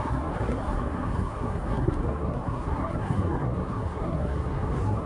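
Wind buffeting the microphone as a steady low rumble while riding a fat-tyre e-bike, with tyre noise underneath.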